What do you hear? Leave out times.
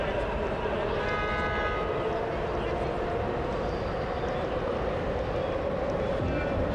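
Open-air background noise at a cricket ground: a steady hiss with faint distant voices and a wavering hum.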